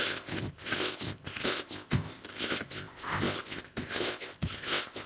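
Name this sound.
slime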